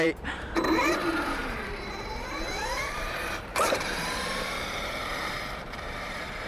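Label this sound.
RC truck motor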